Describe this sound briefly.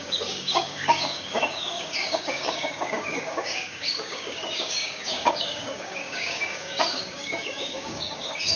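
Chickens clucking, a busy run of short calls with no real pause.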